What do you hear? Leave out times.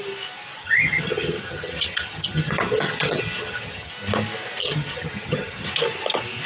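A cat swiping and batting under a closed door: scattered light taps and scrapes against the door bottom and carpet.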